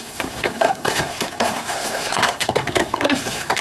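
Plastic parts bags and a paper instruction sheet rustling and crinkling as a plastic model car kit's contents are handled, with irregular light clicks and taps.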